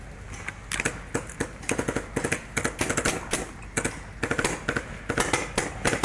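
Paintball markers firing in rapid bursts of sharp cracks, several shots a second, with short pauses between bursts.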